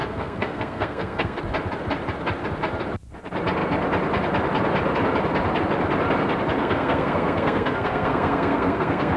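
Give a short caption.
Engine running with a fast, steady rhythmic beat.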